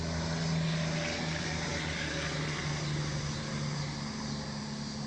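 A distant engine drones steadily with a low hum.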